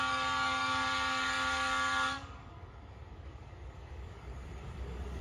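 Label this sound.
train horn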